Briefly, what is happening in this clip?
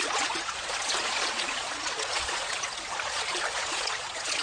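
Steady sound of running water, like a trickling stream, with an even, fluttering hiss and no pauses.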